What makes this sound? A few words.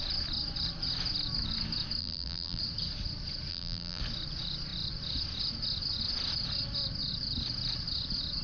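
insect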